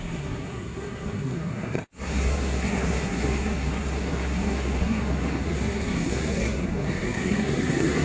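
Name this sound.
vehicle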